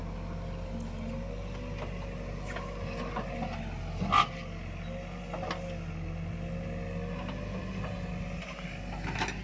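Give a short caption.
Diesel engines of a JCB 3DX backhoe loader and farm tractors running steadily while the backhoe digs and loads earth.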